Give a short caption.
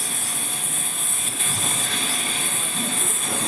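Gas welding torch flame hissing steadily as it heats and welds the metal of a scooter's front mudguard clamp.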